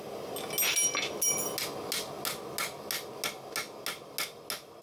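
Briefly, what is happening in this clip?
Hand hammer striking a red-hot steel bottle-opener ring over the anvil horn, stretching the eye larger.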